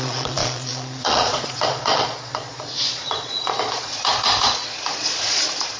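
Soaked rice sliding off a steel tray into a pot of boiling water, with sharp knocks and scrapes of the metal tray against the pot rim, the loudest about a second in and another cluster around four seconds.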